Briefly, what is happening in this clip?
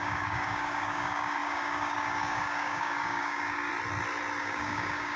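Portable 12 V tyre inflator's small piston compressor running with a steady, even hum, pumping air into a flat car tubeless tyre as the pressure slowly climbs. The car's engine idles underneath.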